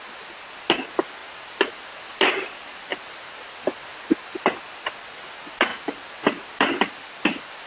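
Chalk tapping and scraping on a chalkboard as a sentence is written: a faint run of short, irregular taps, about two a second, the loudest a little under two and a half seconds in.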